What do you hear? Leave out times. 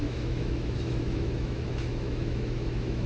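A steady low hum and rumble, with a few faint light clicks scattered through it.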